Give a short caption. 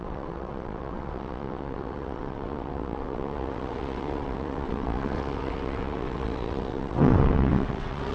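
Scooter in motion: a steady motor whine over wind and road rumble.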